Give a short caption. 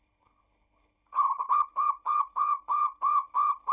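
Zebra dove (perkutut) cooing.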